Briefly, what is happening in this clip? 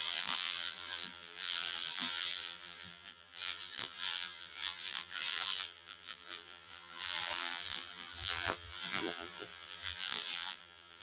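Dry hill-rice stalks and leaves rustling and crackling as a hand gathers ripe panicles, with sharp snips at irregular intervals from scissors cutting the stalks.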